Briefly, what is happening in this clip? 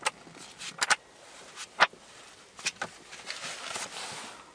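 Pages of a paperback car owner's manual being flipped: scattered crisp paper flicks and rustling.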